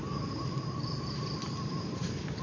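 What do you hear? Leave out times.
Outdoor ambience of wild animal calls: long, slightly falling whistles come several times, and short high chirps repeat throughout, over a steady low rumble.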